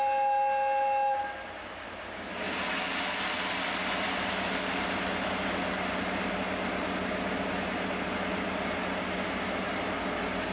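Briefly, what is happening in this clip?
DE10 diesel-hydraulic locomotive's V12 diesel engine idling steadily.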